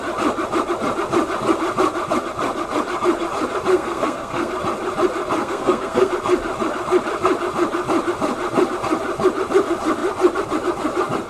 Sound effects > Objects / House appliances
TOONSwsh-Blue Snowball Microphone Twirling Swishes, Medium Slow Nicholas Judy TDC
Medium slow twirling swishes.
slow, twirl, Blue-Snowball, medium, Blue-brand, swish